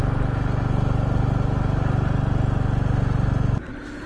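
Royal Enfield Hunter 350's single-cylinder engine running at a steady pitch under way, heard from on the bike with its rapid, even beat of firing pulses. It cuts off suddenly near the end.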